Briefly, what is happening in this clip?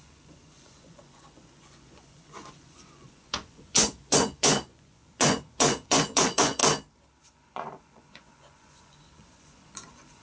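Small hammer tapping a bent wire staple into a wooden knife handle.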